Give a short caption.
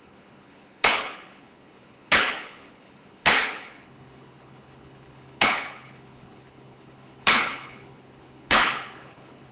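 Blacksmith's hammer blows on a hot splitting chisel driven into a glowing iron axe blank on the anvil, splitting the blank to take a high-carbon steel inlay.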